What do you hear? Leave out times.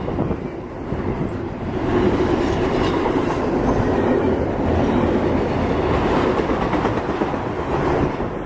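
Double-stack intermodal freight train rolling by at about 50 mph: a steady rumble of steel wheels on rail, with repeated clacking as the cars pass over the track.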